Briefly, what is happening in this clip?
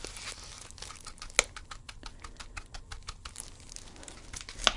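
A tint brush tapping and scraping in a plastic bowl of hair dye as it is mixed, with plastic gloves crinkling.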